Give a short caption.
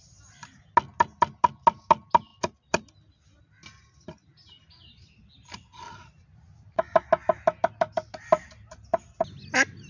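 A knife chopping on a wooden chopping board.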